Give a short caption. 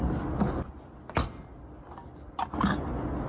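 Small round metal tea tin being handled and opened: a series of sharp metallic clicks and taps as the tabbed lid is pressed and lifted off.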